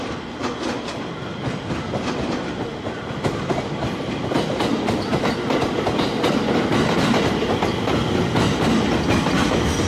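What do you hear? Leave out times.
JR East 701 series electric train pulling out, its wheels clacking in a run of sharp clicks over rail joints and points that grows louder as it passes close by.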